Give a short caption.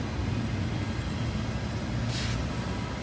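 Double-stack intermodal freight train rolling past, its wheels and cars making a steady rumble on the rails.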